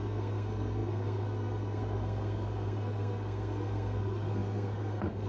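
Steady low hum of a running window air conditioner, with two sharp clicks about half a second apart near the end.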